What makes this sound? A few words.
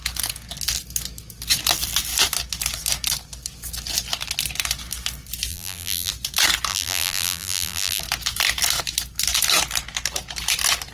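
foil wrapper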